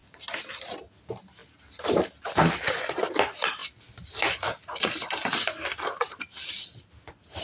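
Cardstock being handled and folded on a table, creases pressed in by hand: scraping, rustling and light tapping in several bursts with short pauses.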